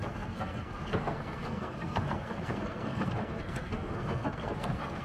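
Water rushing and splashing against a pedal boat moving across the lake under pedal power, a steady noise with a low rumble.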